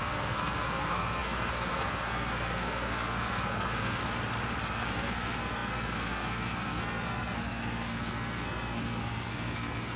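Engine of a Sperry hi-rail truck running steadily as it rolls along the rails, a low hum that slowly fades as the truck moves away.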